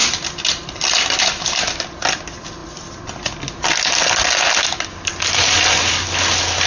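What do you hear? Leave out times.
Cellophane wrappers of Mosaic basketball card cello packs crinkling and tearing as they are opened by hand. Sharp irregular crackles come throughout.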